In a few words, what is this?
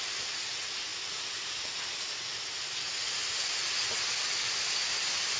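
recording hiss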